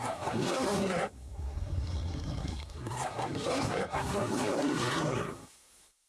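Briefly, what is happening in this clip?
The MGM logo's lion roaring.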